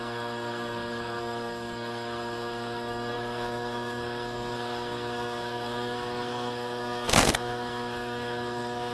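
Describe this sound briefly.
Electric motor and propeller of a Swift II FPV flying wing, heard through its onboard electret microphone as a faint, steady hum.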